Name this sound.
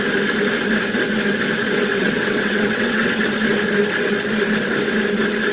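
blender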